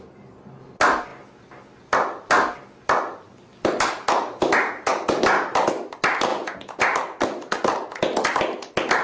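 Slow clap: single claps spaced about a second apart, then from about three and a half seconds in several people join with faster, overlapping claps that build into a small round of applause.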